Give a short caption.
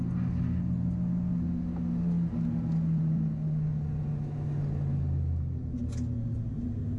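Honda Integra DC5 Type R's four-cylinder i-VTEC engine heard from inside the cabin, driven hard at high revs with its pitch climbing and falling through gear changes and lifts for corners.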